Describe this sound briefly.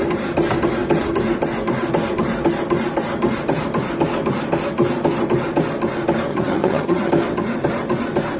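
Power hacksaw cutting metal: the blade runs in steady, rhythmic rasping strokes over the hum of the machine.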